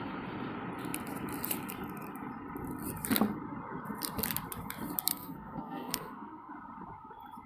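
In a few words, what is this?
candy wrapper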